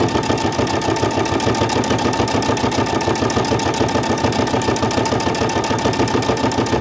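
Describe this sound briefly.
Brother Innov-is V5 sewing machine stitching at a fast, even rate through the thicker part of a cushion seam, making a bit of a noise.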